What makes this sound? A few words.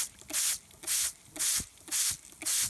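spray bottle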